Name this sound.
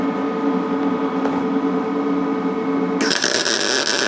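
welder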